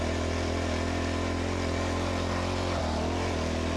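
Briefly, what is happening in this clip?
Off-road vehicle engine revving.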